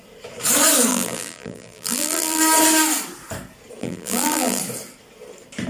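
Electric hand-held immersion blender whirring in three short pulses as it beats eggs and oil in a plastic bowl. Each pulse spins up and winds down, and the middle one runs longest at full speed.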